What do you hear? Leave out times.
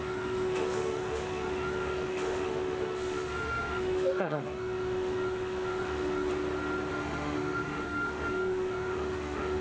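Plastic pipe extrusion line running in a factory hall: a steady machinery hum made of several constant tones over a low drone.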